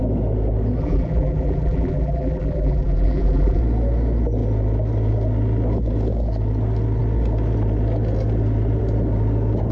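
Diesel engine of a Hitachi EX100-3 excavator running steadily, with a deep even hum, through its newly fitted muffler.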